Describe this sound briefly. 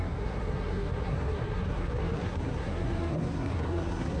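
Isuzu 4HK1 5.2-litre turbo-diesel idling steadily in a box truck.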